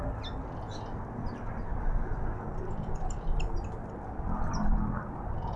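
Small birds giving short, high chirps, scattered irregularly, over a steady low background rumble.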